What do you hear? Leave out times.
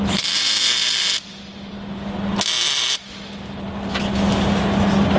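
MIG welder arc crackling as tabs are welded onto a steel rear axle housing.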